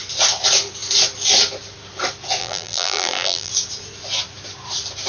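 Packaging of a pack of colored pencils being handled and opened: a string of short rustles and scrapes, the loudest about three seconds in.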